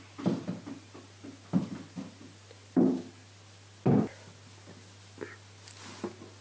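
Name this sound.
footsteps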